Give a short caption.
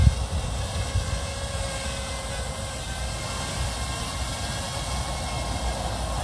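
Small toy quadcopter's motors and propellers buzzing steadily as it hovers low, the pitch wavering slightly as the throttle changes.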